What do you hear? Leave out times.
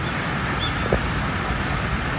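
Steady outdoor background rumble and hiss.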